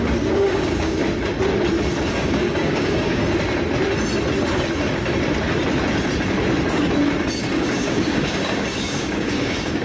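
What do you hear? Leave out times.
Freight train of covered hopper cars rolling past, steel wheels clattering over the rail joints in a steady run of clicks.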